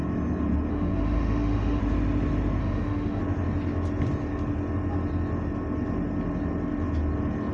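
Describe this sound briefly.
Interior noise of a moving bus: a low engine and road rumble under a steady droning hum that holds one pitch throughout, the loud noise inside the bus.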